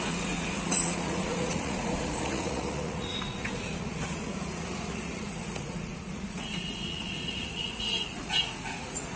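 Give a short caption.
Steady background street and traffic noise, swelling and fading slowly as vehicles pass, with a few short sharp clicks and knocks.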